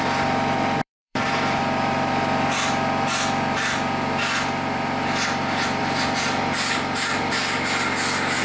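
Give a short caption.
Repeated short hissing blasts of compressed air from an air nozzle, blowing silica dust out of drilled anchor holes in concrete.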